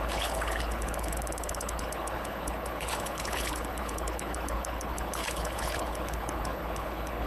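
Hooked fish thrashing at the water's surface near the bank, splashing and sloshing, with many scattered sharp ticks and clicks.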